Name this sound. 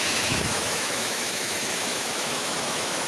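stream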